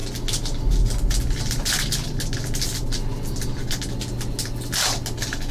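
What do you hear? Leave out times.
A 2014 Panini Contenders football foil pack being torn open and its cards handled: crinkling wrapper and the rustle and click of cards sliding against each other.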